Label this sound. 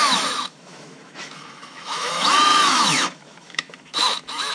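drill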